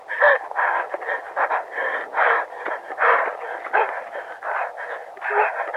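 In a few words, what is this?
breathing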